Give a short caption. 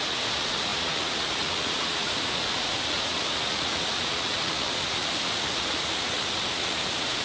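Steady, unbroken rush of water from a Japanese garden waterfall.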